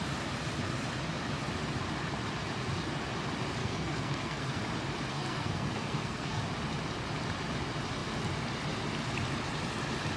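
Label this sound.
frying meat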